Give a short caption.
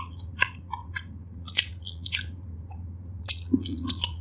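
Close-miked chewing and biting of pan-fried gyoza with browned, crisp bottoms: irregular crunches, wet mouth clicks and smacks. A steady low hum runs underneath.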